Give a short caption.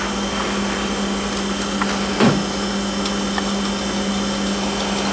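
Steady low electrical hum over a faint hiss.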